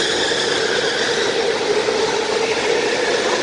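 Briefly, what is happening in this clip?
Go-karts driving laps on an indoor track, a steady motor drone whose pitch slowly wavers up and down as they run.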